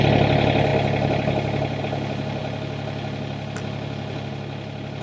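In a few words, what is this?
excavator engine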